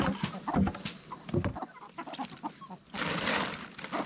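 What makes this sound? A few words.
chicken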